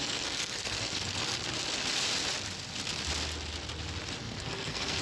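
Heavy rain drumming on a car's windshield, heard from inside the car, swelling about two seconds in and again near the end.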